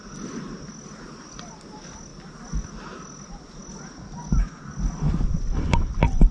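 Insects chirring steadily in a high, evenly pulsing tone. About six seconds in come three sharp clicks close by, the loudest sounds, over a brief low rumble.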